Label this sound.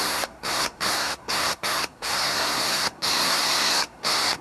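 spray gun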